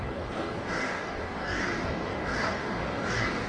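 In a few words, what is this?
crow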